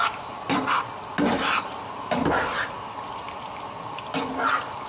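A thick coconut-cream curry with chunks of fish and vegetables being stirred in a pan with a utensil: a run of short wet strokes at irregular intervals, the sharpest about one and a half seconds in, with a lull before a last few strokes near the end.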